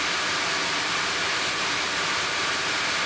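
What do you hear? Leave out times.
Sawmill band saw cutting a rain tree (monkey pod) log on its carriage: a steady, loud machine noise with no break.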